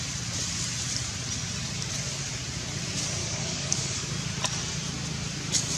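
Steady low rumble of motor traffic, with a few faint ticks.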